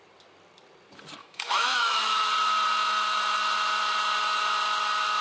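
Small hand-held hair dryer switched on. Its fan motor rises briefly in pitch as it spins up, then holds a steady whine over the rush of air, and it is switched off near the end.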